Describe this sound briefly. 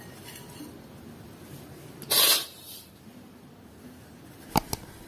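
Metal spatula clinking and tapping on a ceramic plate as dry serundeng is spooned onto it: a few sharp clinks.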